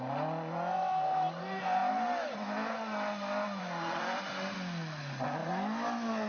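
Ford Escort Mk2 rally car's engine revving hard through a slippery corner, its pitch rising and falling with the throttle and gear changes. It swells up and falls away near the end as the car passes close by.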